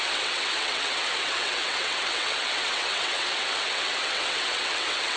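Loud, steady hiss of an RTL-SDR receiver's narrowband FM demodulator with no carrier on the tuned 2-metre channel: the transmitting station has unkeyed, so the open squelch passes only noise. The hiss is strongest in the mid and upper range, with little bass.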